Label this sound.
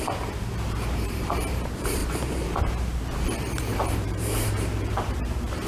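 footsteps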